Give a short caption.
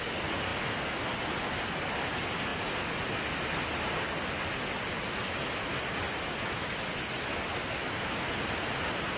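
Steady, loud rush of airflow hitting a camera mounted outside a C42 microlight in flight, an even hiss with no engine note standing out.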